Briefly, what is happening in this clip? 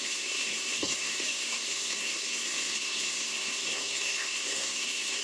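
Vertical log band saw running and ripping a log lengthwise: a steady high hiss and whine of the blade cutting through the wood.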